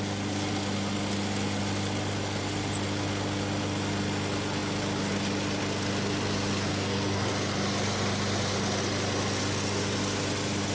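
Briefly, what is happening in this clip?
A 28-year-old Snapper Hi-Vac commercial walk-behind mower's 4-horsepower Wisconsin Robin engine running at a steady speed while mowing.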